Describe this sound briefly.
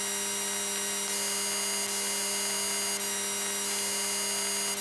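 Steady electrical hum of several fixed tones in the aircraft's radio/intercom audio feed between transmissions.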